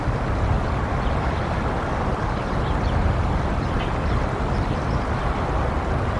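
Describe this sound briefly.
Steady low wind rumble on an outdoor microphone, with small birds chirping faintly now and then in the background.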